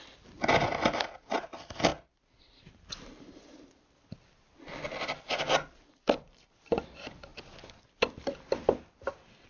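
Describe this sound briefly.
Wood chisel paring a tenon: several short scraping strokes as it shaves the wood.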